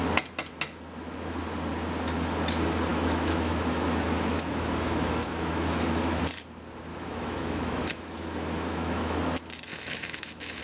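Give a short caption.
Electric arc welding on a steel crankshaft.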